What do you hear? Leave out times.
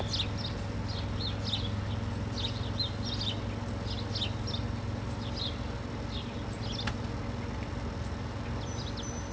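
Small birds chirping repeatedly with short high chirps, with a few brief whistled phrases mixed in, over a steady low background hum.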